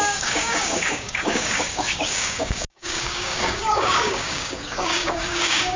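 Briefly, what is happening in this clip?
Domestic chickens clucking on and off at a fair distance.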